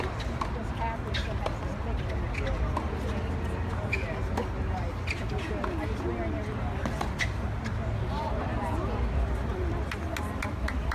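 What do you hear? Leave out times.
Tennis balls struck by racquets in a practice rally: a few sharp, separate pops spread through, over the murmur of spectators' chatter and a low outdoor rumble.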